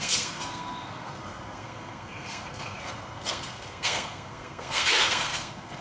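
Scattered workshop handling noises: a few short scuffs and knocks, with one louder, longer scrape about four and a half seconds in, as a person moves around and handles a hanging metal-tube paramotor frame.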